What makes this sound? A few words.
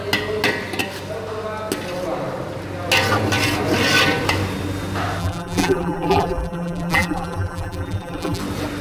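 stirring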